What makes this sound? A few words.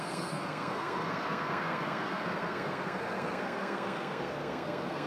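jet engine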